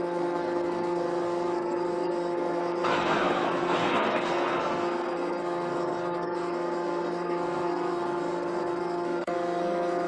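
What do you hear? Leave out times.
Hydraulic Boldrini 300-ton dishing press running with a steady hum.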